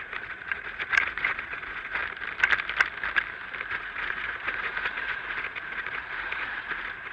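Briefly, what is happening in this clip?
Steady riding noise from a bicycle rolling over a paved path, broken by sharp clicks and knocks as bumps jolt the bike and its camera mount.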